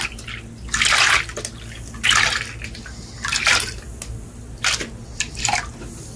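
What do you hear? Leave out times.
Water sloshing and splashing as a plastic gold pan is swirled and dipped in a tub of muddy water, washing the lighter dirt out of the pan.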